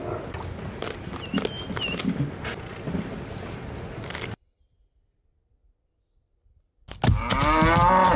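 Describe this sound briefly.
Small hand sickle snipping through grass stalks in quick little cuts over a steady outdoor background.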